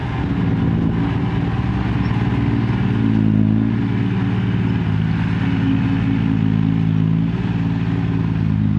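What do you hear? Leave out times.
Diesel engine of a six-wheel dump truck running steadily as the truck drives across rough ground loaded with soil, its note shifting a little with the revs.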